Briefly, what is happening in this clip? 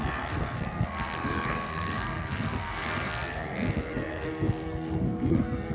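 OS FS-120 four-stroke glow engine in a quarter-scale RC Clipped Wing Cub, turning a 14x8 propeller and running smoothly as the model flies overhead.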